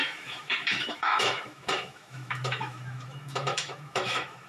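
A spatula scraping and knocking against a black wok as cooked potato-cauliflower filling is pushed out onto a steel plate: a run of irregular metal scrapes and clinks.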